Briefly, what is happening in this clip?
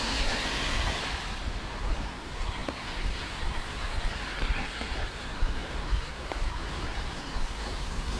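Steady rain over a low rumble.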